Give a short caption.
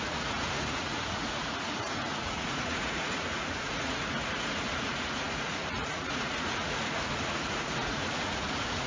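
Steady rain, an even hiss without distinct drops.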